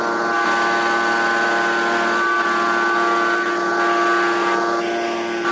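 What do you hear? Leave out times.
1250-ton hot forging hydraulic press working under load.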